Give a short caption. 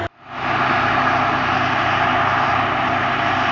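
Claas Jaguar forage harvester at work chopping whole-crop cereal silage, with a tractor running alongside: a steady machine drone with a high whine.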